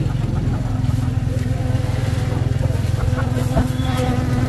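Small engine idling steadily, a low hum with a fast buzzing pulse, with a light knock a little before the end.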